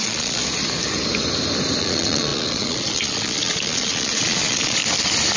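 Breaded perch fillets sizzling in hot oil in a skillet: a steady crackling with a few sharper pops.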